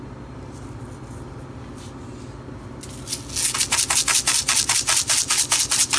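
Pepper mill grinding peppercorns over a bowl, a quick even run of rasping turns, about seven a second, starting about three seconds in and stopping just before the end.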